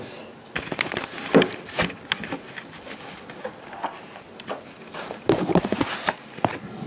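Plastic toy figures and a toy laptop being handled and set down, making sharp clicks and rustling in two clusters, about half a second in and again near the end.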